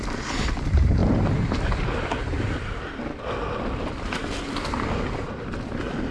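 Wind rushing over the microphone and tyres rumbling on a dirt trail as a mountain bike rolls downhill, with scattered clicks and rattles from the bike. The rumble swells for a couple of seconds about a second in.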